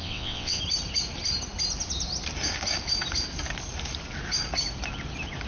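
Small birds chirping: runs of short, high, repeated notes over a steady low outdoor rumble.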